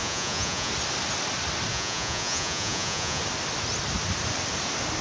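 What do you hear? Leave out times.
Steady hiss of small waves washing onto a sandy beach, mixed with wind on the microphone, with a few faint short high chirps.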